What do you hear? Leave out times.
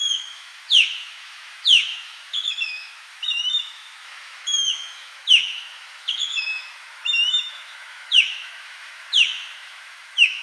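Osprey calling.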